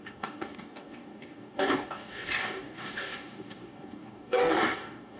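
Hard lumps of brown sugar being broken up by hand and dropped into a stainless steel pot, heard as light ticks and a few short clatters, the loudest about four and a half seconds in.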